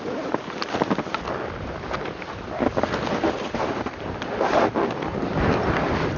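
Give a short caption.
Indistinct, muffled voices over rustling and crunching noise.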